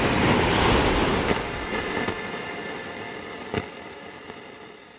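An ocean wave crashing and washing out: a rushing noise that swells in the first second and then slowly fades away. A sharp click sounds a little past the middle.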